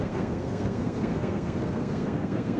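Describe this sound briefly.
Wind buffeting the camera's microphone: a loud, steady low rush with no breaks.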